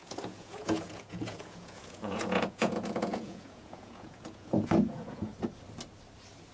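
Plastic packing bags rustling and an aluminium suitcase being handled as its lid is lowered, then a sharp clack about four and a half seconds in as the lid shuts, followed by a few lighter clicks.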